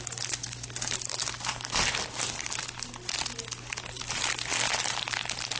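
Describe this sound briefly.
Plastic postal mailer crinkling and being torn open by hand: irregular crackles and rips.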